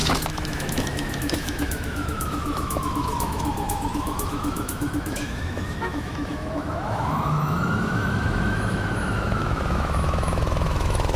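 Emergency-vehicle siren wailing, its pitch slowly rising and falling about three times, over a steady low rumble.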